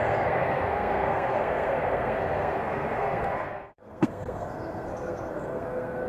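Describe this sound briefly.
Container freight train rolling past at a distance: a steady rushing rumble of wagons on the track.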